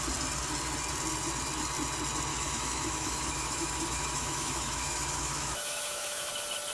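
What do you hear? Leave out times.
Creality Ender 3 3D printer running a print: steady whine from its cooling fans with the whir and buzz of the stepper motors moving the print head.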